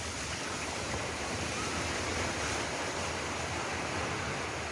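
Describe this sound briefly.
Multi-storey apartment block collapsing in an earthquake.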